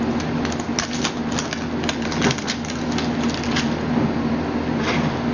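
Plastic wrapping crinkling and tearing as an L.O.L. Surprise ball is peeled open by hand: a quick run of crackles from about a half to three and a half seconds in, then a few scattered ones.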